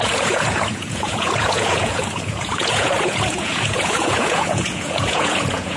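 Feet wading through shallow water, sloshing and splashing at each step in an uneven rhythm.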